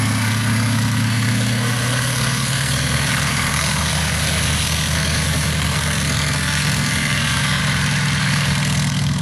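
Gloster Gauntlet biplane's Bristol Mercury nine-cylinder radial engine and propeller running steadily at low power while the aircraft taxis on the runway; the engine note shifts slightly about two and a half seconds in.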